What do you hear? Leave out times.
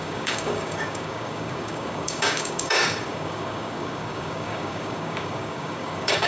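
Stainless steel pan clanking against the coil of an electric hot plate as it is lifted, tilted and set back down.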